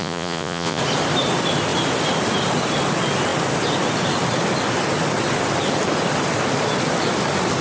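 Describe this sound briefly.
River water rushing and flowing in a steady, unbroken stream.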